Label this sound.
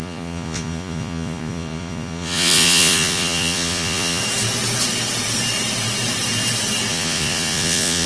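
hand vacuum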